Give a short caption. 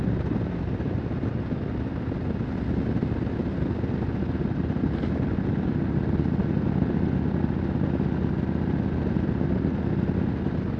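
Yamaha Road Star V-twin cruiser with loud aftermarket pipes running steadily at road speed.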